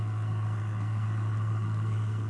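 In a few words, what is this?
car engine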